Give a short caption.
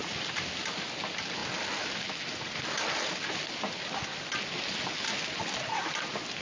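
Footsteps on a dry dirt track: irregular crunches and crackles of dry grass and grit underfoot over a faint steady hiss.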